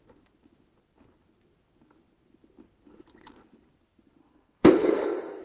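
A single shotgun shot about four and a half seconds in: a sharp crack that dies away over about a second.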